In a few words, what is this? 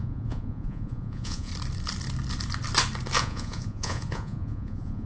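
card pack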